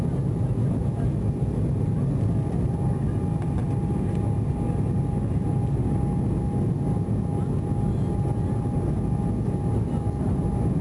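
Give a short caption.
Jet airliner's engines and airflow heard from inside the passenger cabin during the climb after takeoff: a loud, steady rumble with a thin, steady whine above it.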